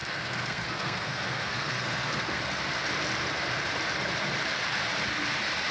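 Model freight train running on the layout's track: a steady rush of metal wheels rolling on the rails together with the locomotive's motor, growing slightly louder as it goes.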